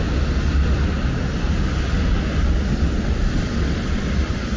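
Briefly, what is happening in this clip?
Steady low rumble of city street noise, most likely traffic on wet streets.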